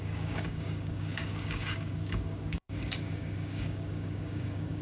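Metal spoon pressing and scraping sticky oat flapjack mixture into a metal baking tin, with a few light clicks of the spoon against the tin, over a steady low hum. The sound cuts out briefly a little under three seconds in.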